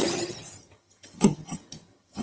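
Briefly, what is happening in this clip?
Jeweler's rotary handpiece spinning a brass wire brush against a freshly soldered chain joint to brighten the metal, which the soldering has left reddish. A small motor whines, wavering in pitch, over a scratchy hiss of the brush.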